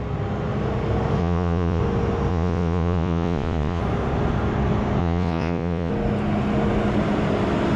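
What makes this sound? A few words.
excavator engine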